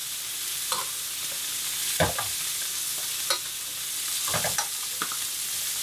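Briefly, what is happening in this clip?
Black bream fillets sizzling in hot butter in a frying pan while they are basted with a spoon, with scattered light knocks and scrapes of the spoon against the pan.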